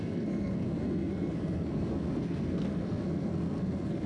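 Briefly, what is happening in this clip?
Boeing 767-300's jet engines heard from inside the cabin: a loud, steady low rumble.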